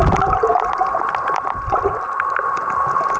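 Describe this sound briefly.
Muffled underwater sound picked up by a submerged camera: gurgling water over a constant mid-pitched hum, with a few low thumps.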